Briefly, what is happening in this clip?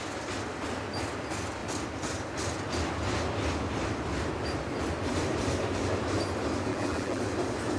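Double-stack intermodal well cars of a freight train rolling past: a steady rumble of steel wheels on rail.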